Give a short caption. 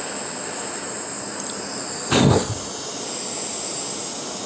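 Steady hiss of a handheld gas torch flame.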